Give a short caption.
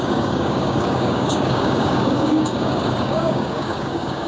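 A truck engine idling: a steady, even rumble throughout.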